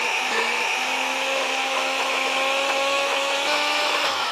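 Personal bullet-style blender motor running steadily under load, puréeing simmered dates with orange juice. Its hum steps up slightly in pitch about half a second in and shifts again near the end before it winds down.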